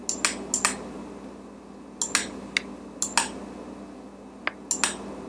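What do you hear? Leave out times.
Sharp, separate clicks of computer input at an irregular pace, about fifteen of them and several in quick pairs, over a faint steady hum.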